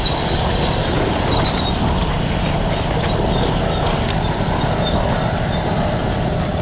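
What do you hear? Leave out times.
A mountain bike rolling at speed over a rough road: a steady low rumble from the tyres and wind on the microphone, with many small irregular rattles and knocks from the bike.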